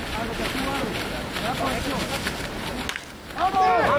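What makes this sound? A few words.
baseball bat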